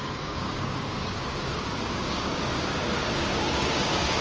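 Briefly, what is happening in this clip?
Outdoor city ambience of distant traffic, a steady rush of noise.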